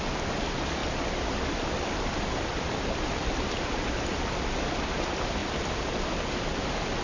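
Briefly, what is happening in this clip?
Steady, even rush of running water from a small waterfall and stream, mixed with falling rain.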